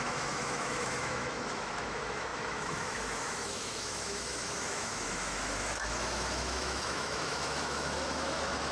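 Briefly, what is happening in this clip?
Road traffic.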